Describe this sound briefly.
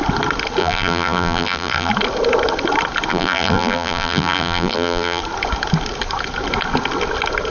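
Water heard through a submerged camera: muffled gurgling and sloshing, with frequent small clicks throughout.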